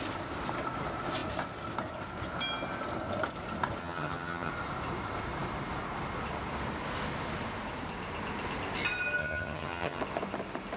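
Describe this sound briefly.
Melbourne trams running through a busy city intersection, steel wheels rolling over the street track, over a steady rush of city traffic.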